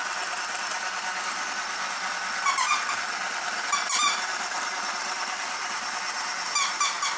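Squeaky dog toy squeezed in short pairs of squeaks: two about two and a half seconds in, two more a second later, then three quick ones near the end, over a steady background hum.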